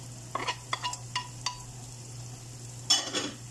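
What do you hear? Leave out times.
Wooden spatula scraping diced carrots off a ceramic plate into a frying pan: a run of light clicks and clinks, some with a short ring from the plate, over the faint sizzle of onion and garlic frying in butter.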